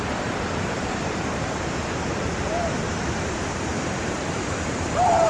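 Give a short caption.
Steady hiss of insects and crickets in the shrubs. A few short falling calls cut through it.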